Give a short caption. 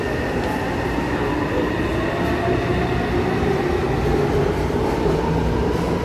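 Taipei Metro C301 high-capacity steel-wheel train pulling out of the station: traction motors whining with slowly rising pitch as it gathers speed, over a steady rumble of steel wheels on rails.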